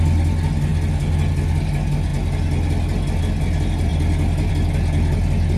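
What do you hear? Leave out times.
A 1978 Chevrolet K20 pickup's engine running steadily.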